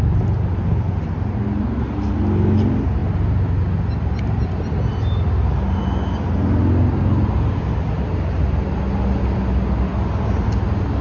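Street traffic: a steady low rumble of passing cars, with engine notes swelling as vehicles go by about two seconds in and again around six to seven seconds.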